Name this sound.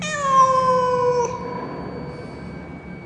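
cat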